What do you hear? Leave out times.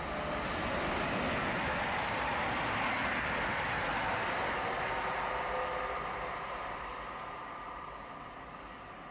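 East Midlands Railway Class 222 Meridian diesel multiple unit passing at speed.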